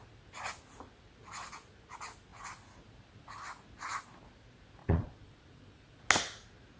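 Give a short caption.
Green Sharpie marker writing on a pink Post-it note: short squeaky strokes one after another.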